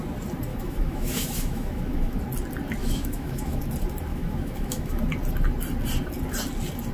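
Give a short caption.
A dachshund chewing and tearing at a whole raw duck: wet squishing of raw flesh and skin, broken by scattered sharp crunches and clicks as it bites into the breast meat.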